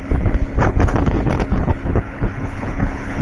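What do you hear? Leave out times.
Wind buffeting the microphone aboard a motorboat, in irregular gusts.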